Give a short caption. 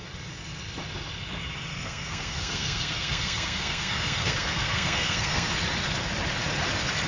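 A Lancashire & Yorkshire Railway 'Pug' 0-4-0 saddle-tank steam locomotive hauling a short goods train as it approaches.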